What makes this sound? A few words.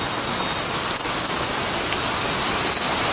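typewriter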